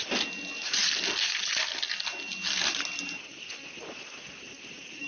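Foil wrapper of a trading card pack crinkling and tearing as it is ripped open by hand, in a few crackly bursts, with a sharp click about one and a half seconds in.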